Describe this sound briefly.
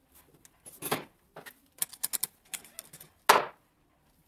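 Ratcheting hand pipe threader clicking and rattling as its die head is worked on a steel pipe held in a yoke pipe vise, with metal-on-metal clicks at an uneven pace.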